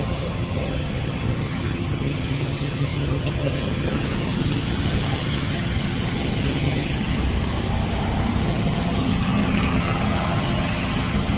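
Steady road-traffic noise: a low rumble of passing vehicles that swells and eases.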